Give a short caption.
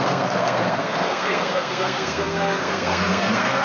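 Small hatchback autocross race cars running on a loose dirt track, engines revving up and falling back again and again as they accelerate, shift and brake through the corners.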